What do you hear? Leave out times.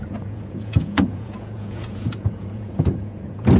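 Irregular knocks, rattles and thrashing bursts as a freshly landed fish flops in a landing net against the boat while it is handled, over a steady low hum.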